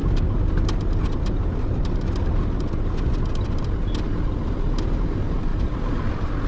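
Lorry cab noise while cruising on a highway: a steady low engine and road rumble with scattered light clicks. It cuts off suddenly near the end.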